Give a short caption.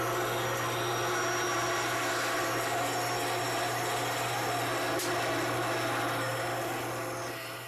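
Horizontal metal-cutting bandsaw running steadily as its blade cuts through a small metal rod.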